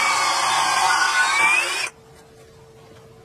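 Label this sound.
hatchet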